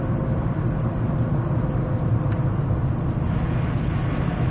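Steady low rumble of a car driving: road and engine noise heard inside the cabin.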